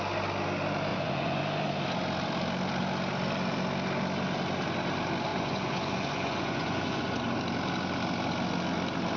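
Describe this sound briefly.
New Holland 3630 tractor's three-cylinder diesel engine running steadily under load, driving a rear-mounted rotary tiller whose blades churn through dry soil.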